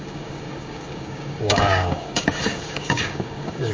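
A rice paddle clacking against a plate and pot as rice is scooped and served: two sharp clacks a little over a second apart, with lighter taps between, over quiet room tone.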